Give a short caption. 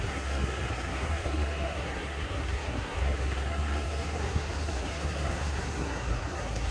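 Wind buffeting a phone microphone, a low rumble that swells and fades, over a steady outdoor hiss.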